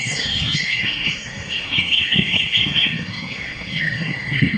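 Dawn chorus of several songbirds singing at once, blackbirds among them, with a quick run of about seven repeated notes around two seconds in. Low irregular thuds lie underneath.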